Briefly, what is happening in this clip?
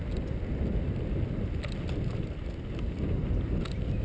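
Mountain bike ridden over a dirt trail: a steady rumble of tyres and wind buffeting the handlebar camera's microphone, with sharp clicks and knocks from the bike over bumps.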